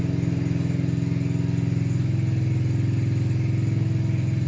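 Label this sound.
ATV engine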